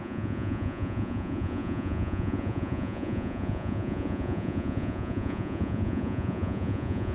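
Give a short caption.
JCB 3DX backhoe loader's diesel engine running steadily as the machine drives over sand, its note drifting slightly up and down.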